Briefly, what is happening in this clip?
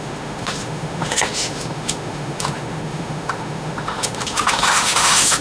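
Paper and cardstock being handled and pressed down by hand, faint.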